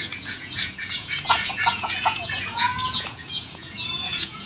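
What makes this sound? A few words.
bird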